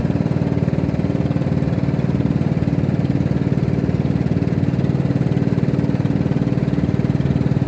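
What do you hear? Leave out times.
Small engine of a fishing boat running steadily at constant speed, with an even hum.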